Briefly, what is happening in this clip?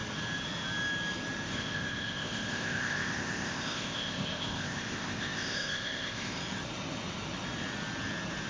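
An electric workshop machine's motor running steadily at a loud level.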